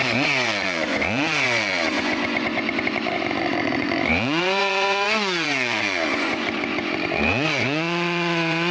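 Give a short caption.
Husqvarna 572 XP two-stroke chainsaw bucking ash logs: the engine revs up and drops back several times.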